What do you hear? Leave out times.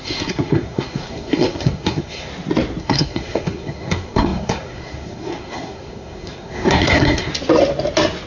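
Utensil knocking and scraping against a skillet as browned ground turkey sausage is scooped out. Scattered light clicks and taps.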